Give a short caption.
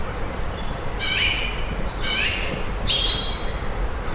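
A songbird singing in short phrases of clear, repeated whistled notes, including a rapid trill and some high upslurred notes, with pauses between phrases, over a steady background hiss.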